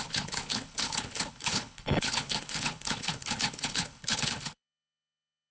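Typewriter keys typing in a quick, steady run of clicks, pausing briefly about halfway through and stopping a little after four and a half seconds in.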